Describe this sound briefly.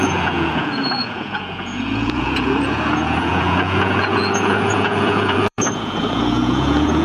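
Caterpillar D6R XL crawler bulldozer's diesel engine running at high revs under load while the blade pushes soil, the revs dropping away and climbing back up a few times.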